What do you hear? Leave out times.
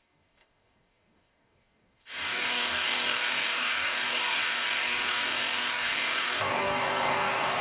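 A few faint taps of sheet metal being handled.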